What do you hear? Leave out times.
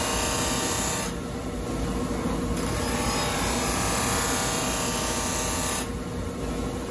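Steel deba knife blade being ground on a large bench grinder's wheel: a dense grinding hiss over the grinder's steady motor hum.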